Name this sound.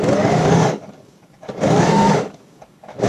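sewing machine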